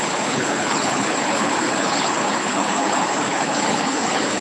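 Steady hiss of outdoor background noise with a faint high steady tone over it, cutting off abruptly near the end.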